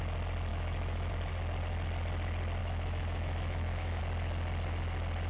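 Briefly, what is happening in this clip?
John Deere 6920 tractor's six-cylinder diesel engine running loud and steady while the tractor drives, its note shifting a few times as the engine speed changes.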